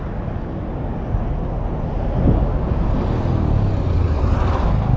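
A motorcycle taxi coming up the road, its engine growing louder near the end, over steady road noise and low wind rumble on the microphone.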